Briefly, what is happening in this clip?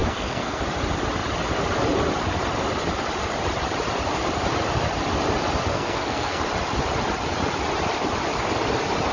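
Water splashing steadily down a tiered cascade fountain, over a low hum of city traffic.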